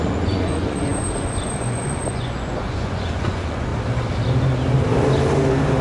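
City street ambience: a steady low rumble of traffic.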